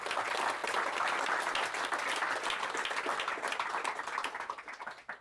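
Audience applauding, a dense patter of many hands clapping that cuts off suddenly near the end.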